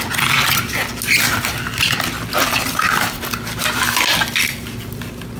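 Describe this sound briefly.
Rustling and crinkling of cardboard packaging and a foil seal being torn open, with scattered sharp clicks and taps of a plastic test strip canister being handled.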